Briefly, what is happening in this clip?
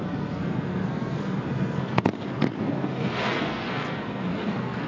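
Firework display: aerial shells bursting in quick succession, many sharp bangs over a continuous rumble and crackle.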